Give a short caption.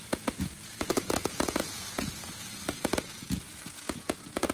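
Finale barrage of aerial fireworks.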